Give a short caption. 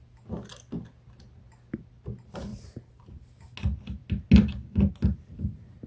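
Irregular clicks, taps and knocks of a folding kayak's metal latch plate, pin and cotter pin being worked into place against its polyethylene hull panels.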